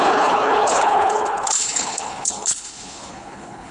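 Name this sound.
gunshot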